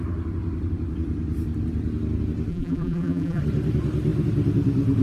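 A motor running with a steady low hum that grows slightly louder toward the end.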